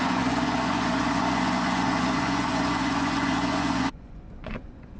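Porsche Cayman S (981) 3.4-litre flat-six idling steadily moments after starting, heard from behind at the twin exhausts. The engine sound drops away abruptly about four seconds in, leaving a much quieter background.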